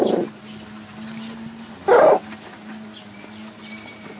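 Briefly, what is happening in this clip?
Young puppies whimpering and squeaking.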